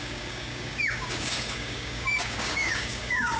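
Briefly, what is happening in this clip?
Seven-week-old puppies whimpering: a string of short, high whines, each falling in pitch.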